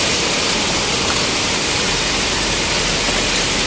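Rain mixed with small hail falling, a steady, even hiss with no letup.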